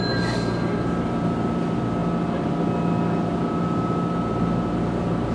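Steady hum inside a standing Toyohashi Railway T1000 'Hottram' low-floor tram: its onboard electrical equipment running, with a faint steady whine over a low drone.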